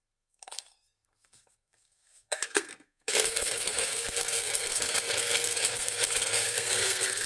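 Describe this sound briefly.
Electric blade coffee grinder grinding dried rose hips. After a few light clicks.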